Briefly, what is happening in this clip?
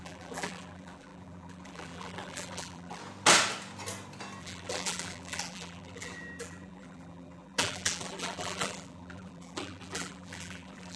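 Irregular sharp knocks and clicks, a spoon striking the rim and sides of a metal cooking pot, over a faint low steady hum.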